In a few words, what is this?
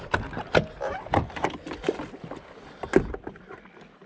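boat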